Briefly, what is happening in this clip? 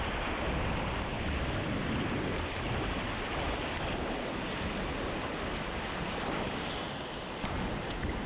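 Whitewater rapid rushing steadily.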